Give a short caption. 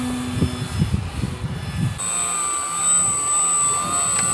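Electric motor and propeller of a foam Nutball RC plane whining under power, the pitch wavering as the throttle changes.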